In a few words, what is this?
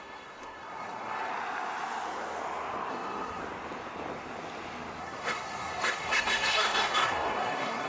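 truck traffic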